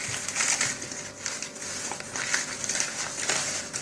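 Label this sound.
paper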